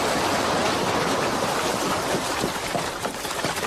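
Steady rushing of sea water, surf washing in on a shore. In the second half it is joined by a few short splashes, as hooves wade through shallow water.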